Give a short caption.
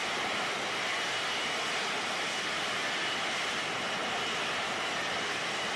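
F-35B's Pratt & Whitney F135 jet engine and shaft-driven lift fan running at hover power.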